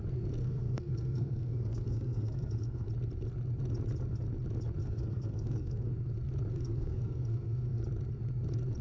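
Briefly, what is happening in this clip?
Steady low rumble with scattered light clattering clicks, typical of a mountain bike ridden down a rough trail: wind on the microphone and the bike rattling.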